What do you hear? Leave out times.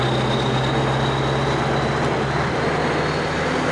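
Scania 141's 14-litre V8 diesel running under light load as the tractor unit drives by and pulls away. The engine note is fairly steady.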